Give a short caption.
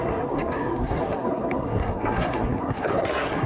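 Shallow water sloshing and splashing as a hooked big brown trout thrashes at the surface.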